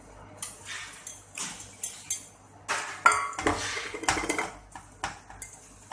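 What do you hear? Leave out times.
Wire balloon whisk beating egg yolks and sugar in a glass bowl, its wires clinking and scraping against the glass in irregular strokes.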